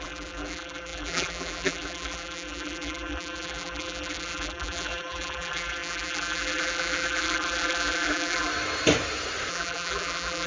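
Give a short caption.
Supermarket background noise: a steady hiss with a low machine hum, like ventilation or refrigeration running, with a few short clicks.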